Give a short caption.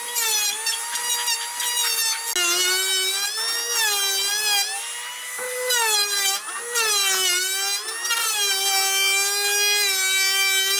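Electric hand planer running and cutting pine, its whine sagging in pitch each time the blades bite on a pass and rising again as the load comes off.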